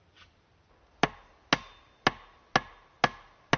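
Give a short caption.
Hatchet blade striking a short wooden stick.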